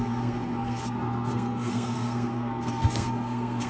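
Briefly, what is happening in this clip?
Pencil scratching on drawing paper in several short strokes, faint, over a steady electrical hum.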